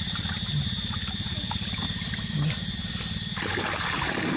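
A macaque splashes and scuffles through shallow water close by in a noisy burst of about a second, starting about three and a half seconds in. Underneath is a steady high insect buzz.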